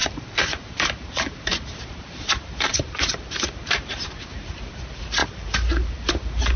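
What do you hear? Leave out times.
Tarot cards of a Gilded Tarot deck being shuffled by hand.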